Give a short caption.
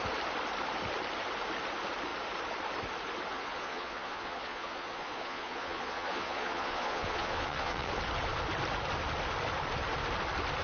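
Steady rush of water falling and splashing into a pool, as from a wall waterfall.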